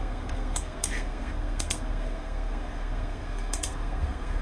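A handful of sharp clicks at a computer keyboard and mouse, some in quick pairs, over a steady low hum.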